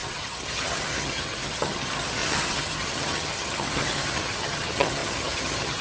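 Aubergine curry sizzling steadily over high heat in a non-stick wok as a wooden spatula stirs it, with two short clicks of the spatula against the pan, near two seconds and at five seconds.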